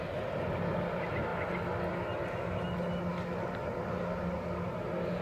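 Distant diesel locomotive engine of a freight train running at a steady drone with a low steady hum.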